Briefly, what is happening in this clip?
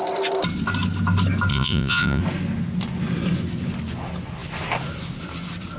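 Light clicks and rubbing from a gloved hand handling the exhaust bracket and catalytic converter.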